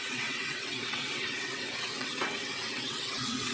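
Vegetables sizzling steadily in a frying pan, with one light click about two seconds in.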